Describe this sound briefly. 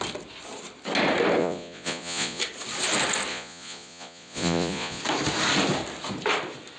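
Cardboard box and its packing being handled.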